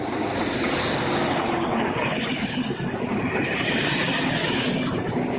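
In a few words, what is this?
passenger train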